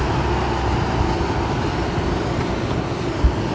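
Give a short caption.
Renault Super 5 GT Turbo's turbocharged 1.4-litre four-cylinder engine running as the car is driven, its note shifting as the revs change.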